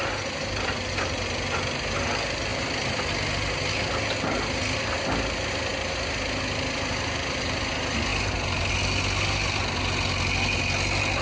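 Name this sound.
diesel engine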